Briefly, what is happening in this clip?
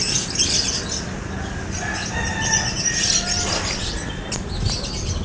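A small bird chirping in short calls every so often, held in a person's hands after its caught foot was freed.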